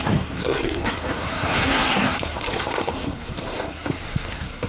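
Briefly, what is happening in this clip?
Plastic kayak hull knocking and scraping, with water sloshing, as it grounds on the shore and someone climbs out.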